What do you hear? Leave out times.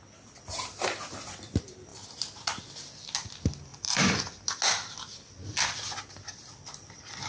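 Cardboard box and packaging being handled and pulled open by hand.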